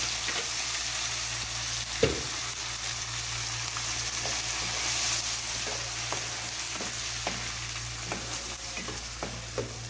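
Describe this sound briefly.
Food sizzling as it fries in an oiled pan.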